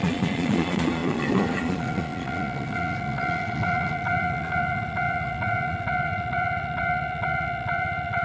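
The last cars of a freight train clatter over rail joints for about two seconds and then fade away. A level-crossing warning bell takes over, ringing steadily at about three strokes a second while the crossing lights stay red.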